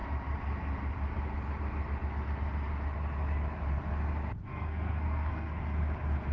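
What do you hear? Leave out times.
Heavy diesel engine of earth-moving machinery running steadily with a deep, even throb.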